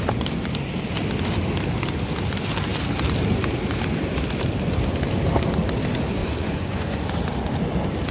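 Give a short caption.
Steady wind noise rumbling on the microphone, with many small crackles and ticks over it.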